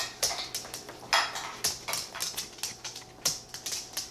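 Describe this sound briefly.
Tortilla chips being crunched, a run of irregular sharp crunches and clicks, some much louder than others.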